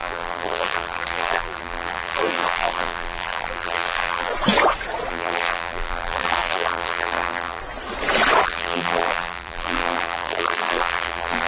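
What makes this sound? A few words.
waves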